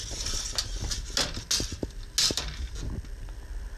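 Steel tape measure being handled while measuring: a short rasp near the start as the blade is drawn out, then a few sharp, irregular clicks and taps of the blade and case against the wooden crib rail.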